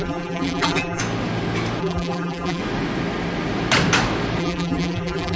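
Steady machinery hum on a car assembly line, with a few sharp metallic clicks about half a second in and a louder double clank about three and a half seconds in.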